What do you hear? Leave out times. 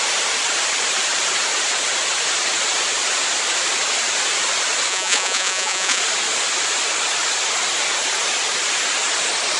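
Union Pacific Big Boy 4014 steam locomotive venting steam from its open cylinder cocks: a loud, steady hiss with no chuffing rhythm.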